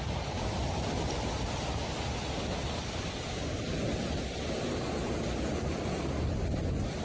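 Car tyres ploughing through standing floodwater: a steady wash of spraying and splashing water, with louder surges near the end.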